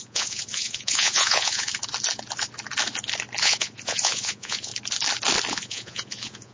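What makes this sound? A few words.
card pack wrapper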